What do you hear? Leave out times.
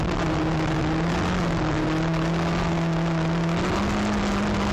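Rallycross car engine heard from an onboard camera at race pace, loud throughout.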